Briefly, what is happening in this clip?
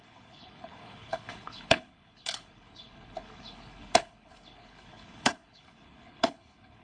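Meat cleaver chopping pork leg into pieces on a thick round wooden chopping board.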